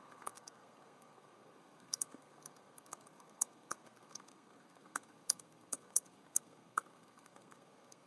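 Computer keyboard typing: faint, irregular keystroke clicks, a few at a time with short pauses between.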